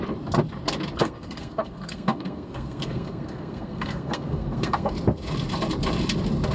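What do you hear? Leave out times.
Heavy rain and wind beating on a parked SUV, heard from inside the cabin, with a few sharp knocks on the body.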